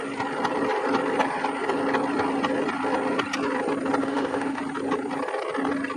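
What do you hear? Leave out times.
Metal lathe running with its chuck spinning, with a steady gear noise from the headstock's repaired bull gear.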